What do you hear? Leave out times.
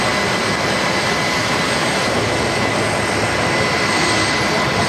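Aircraft jet turbine running steadily: an even roar with a steady high whine over it.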